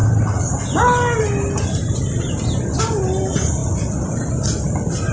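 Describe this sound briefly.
Domestic chickens calling.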